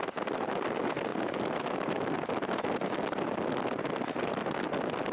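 Car driving on a gravel road: steady rush of tyre and wind noise, with a dense crackle of loose stones under the tyres.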